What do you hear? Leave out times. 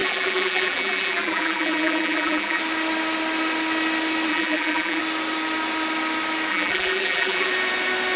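RC airboat's motor and air propeller running with a steady whine.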